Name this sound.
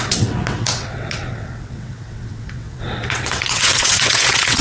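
plastic bag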